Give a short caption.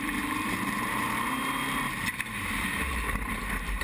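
Dune buggy engine running steadily as the buggy drives across loose sand.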